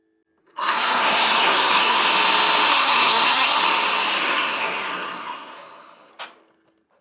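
Food processor motor and blade running through a wet chimichurri of herbs, garlic and olive oil: it starts suddenly about half a second in, runs steadily for about four seconds, then winds down. A single sharp click follows near the end.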